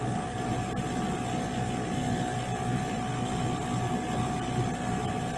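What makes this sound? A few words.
room tone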